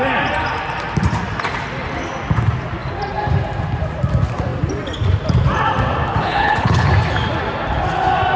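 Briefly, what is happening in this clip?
Indoor volleyball being played: the ball is struck by hands and arms and hits the court floor in a series of sharp slaps and thuds, mixed with players' shouted calls and chatter.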